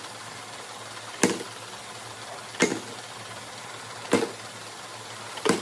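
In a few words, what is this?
counting machine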